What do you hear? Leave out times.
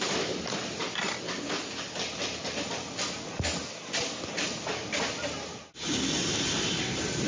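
Factory workshop noise from auto rickshaw production: a steady hiss with many sharp clicks and knocks of tools and metal, changing abruptly several times as the scene cuts.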